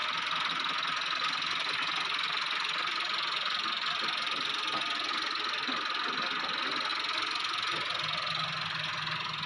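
Machinery running steadily: an even mechanical rushing noise with a constant high whine, and a single sharp click about one and a half seconds in.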